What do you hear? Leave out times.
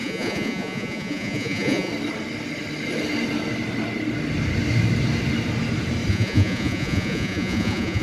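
Container wagons of a Pacific National intermodal freight train rolling past close by: a steady rumble and rattle of steel wheels on rail with a few sharp clanks.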